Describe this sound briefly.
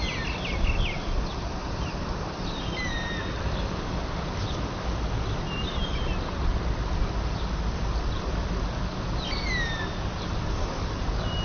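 Small birds calling at intervals: short, high chirps that slide downward.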